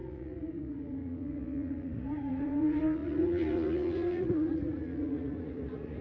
Unit 3 Within Snetterton Circuit, W Harling Rd, Norwich, United Kingdom - british superbikes 2005 ... supersports qualifying ...
british superbikes ... supersports 600s qualifying ... one point stereo mic to minidisk ... time appproximate ...